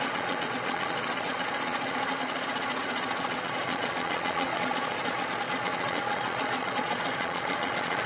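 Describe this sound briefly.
Suzuki DT15 two-stroke outboard motor running steadily with its leg in a test barrel of water.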